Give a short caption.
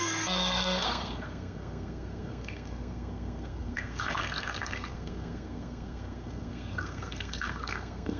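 Small electric motor of a tiny battery-operated washing machine running with a steady high whine as it spins a beauty sponge in water, its pitch shifting slightly a couple of times.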